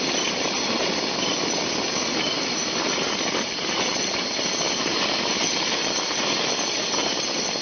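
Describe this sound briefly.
Steady heavy rain falling.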